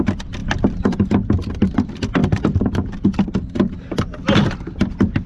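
Small waves slapping and knocking irregularly against a plastic kayak hull in choppy water, several slaps a second, over a low steady rumble.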